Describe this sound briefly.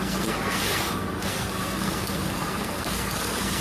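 Handling noise from an antique cast-iron hand-crank generator being shifted and turned on a cloth-covered tabletop: scattered light clicks and a couple of brief scraping rustles over a steady background hum.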